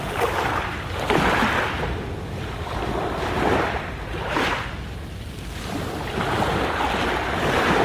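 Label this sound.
sea waves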